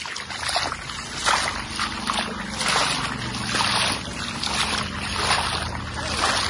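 Footsteps wading through shallow floodwater, splashing about twice a second, with wind on the microphone.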